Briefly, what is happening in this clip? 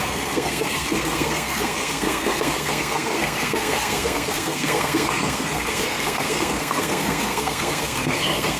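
Garden wall fountain spout pouring water into a swimming pool: a steady splashing and trickling.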